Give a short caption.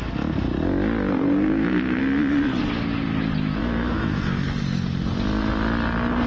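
KTM 250 SX-F motocross bike's four-stroke single-cylinder engine running hard.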